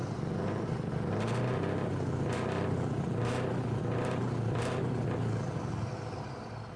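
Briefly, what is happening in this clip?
Scania R500's V8 diesel running loud through a free-flowing exhaust pipe.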